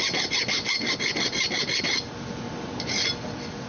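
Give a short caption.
Flat hand file worked along the edge of a small metal strip to knock off the burrs: quick rasping strokes in short runs, with a light metallic ring, broken by brief pauses.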